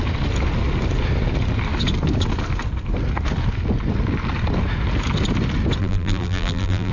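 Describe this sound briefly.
Mountain bike ridden fast down a trail: wind buffeting the microphone over the tyres rumbling on the ground, with frequent knocks and rattles as the bike goes over bumps.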